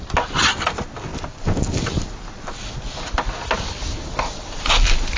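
Scattered clicks and rustles of hands handling the joystick cable and fittings on a power wheelchair's armrest.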